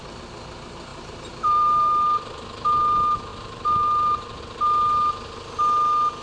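Telehandler reversing alarm beeping about once a second, a single high tone, starting about one and a half seconds in, over the steady hum of the machine's engine running.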